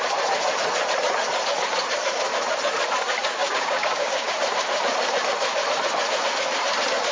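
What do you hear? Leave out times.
15-inch gauge Bassett-Lowke Class 30 Atlantic steam locomotive 'Count Louis' running under steam, its exhaust beats coming in a steady, rapid rhythm.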